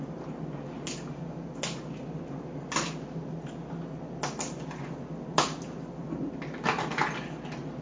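Crab leg shells cracking and snapping as they are broken open by hand: about a dozen sharp, irregular cracks, the loudest near the end, over a faint low hum.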